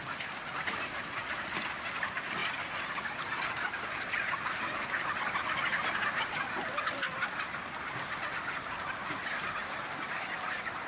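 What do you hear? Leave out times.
A large flock of chickens clucking all at once: a dense, unbroken chatter of many overlapping calls.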